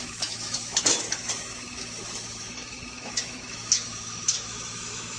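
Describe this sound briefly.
Water running and splashing, with scattered sharp knocks and clatters.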